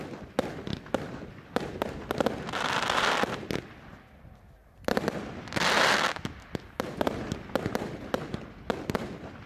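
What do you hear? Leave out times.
Aerial fireworks going off in quick succession: many sharp bangs and pops from bursting shells.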